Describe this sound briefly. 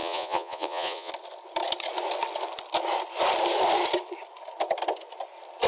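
Cured fiberglass stringer being pulled free of its former: a dense run of crackling and snapping as the laminate separates and flexes.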